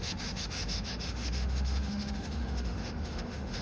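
Paper towel rubbing over an alloy wheel's spokes in quick, even back-and-forth strokes, wiping off plastic dip residue. The strokes fade near the end.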